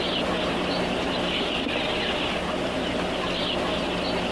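A large flock of chickens calling all together in a dense, steady chorus, over a steady low hum, with a short knock about two seconds in.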